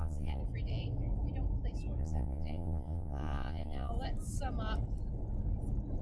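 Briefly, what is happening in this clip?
A steady, loud low rumbling noise with faint, indistinct voices over it a few times.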